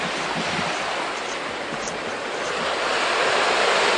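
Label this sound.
ocean waves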